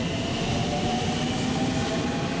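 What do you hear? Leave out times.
JR Central 313 series and 211 series electric multiple unit accelerating away from the platform, its cars passing close by. Electric traction motor whine rises steadily in pitch over rumbling wheel and rail noise.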